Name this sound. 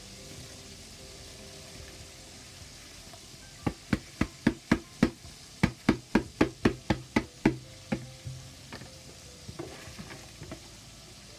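spoon stirring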